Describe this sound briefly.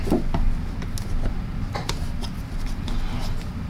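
Small clicks and scrapes of a pocket screwdriver tip prying at a reverse-selector button in an Ingersoll-Rand 2131 air impact's housing.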